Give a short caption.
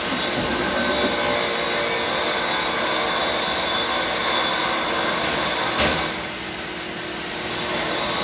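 CNC lathe machining a groove in a spinning metal workpiece with a G75 grooving cycle under flowing coolant: steady machine running with several held tones.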